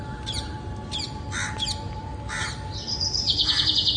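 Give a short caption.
Birds chirping.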